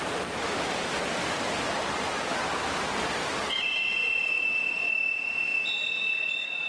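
A steady rushing noise of splashing water, then about three and a half seconds in, long high whistle blasts at two pitches that sound together and overlap.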